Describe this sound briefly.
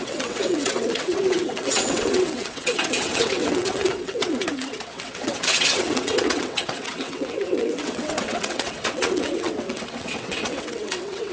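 A loft of Macedonian Donek pigeons cooing, many overlapping coos running on without a break. Short sharp clicks are scattered through it.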